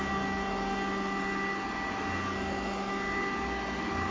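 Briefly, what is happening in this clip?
Sanitaire commercial upright vacuum cleaner running steadily on carpet, its motor giving a constant whine while the head is pushed back and forth.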